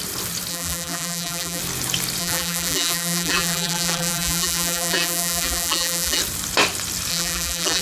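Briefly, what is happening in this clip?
Sliced onions and garlic sizzling in hot oil in a metal wok, with a metal spatula clinking and scraping against the pan as it stirs.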